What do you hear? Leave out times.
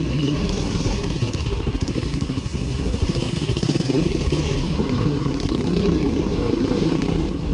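Motorcycle engine running under way, its pitch wavering up and down.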